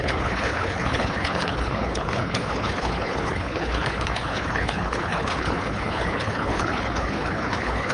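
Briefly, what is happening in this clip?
Electric model train running steadily on its track, a continuous rumble of motor and wheels with many small clicks.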